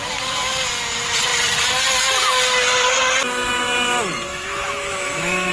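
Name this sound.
RC boat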